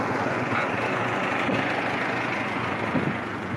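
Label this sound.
street traffic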